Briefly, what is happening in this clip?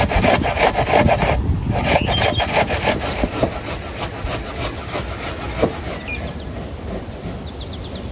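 Hand grating on a metal box grater.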